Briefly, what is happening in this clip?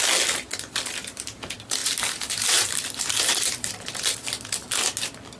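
Foil trading-card pack wrappers crinkling and tearing as they are handled and opened by hand, in irregular crackly bursts.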